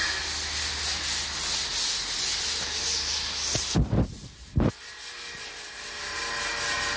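A wall being sanded by hand with a sanding pad: steady rasping strokes of abrasive on the wall surface. A little past halfway the rubbing drops away and two short, dull thumps sound about a second apart, the loudest sounds here, before the sanding comes back.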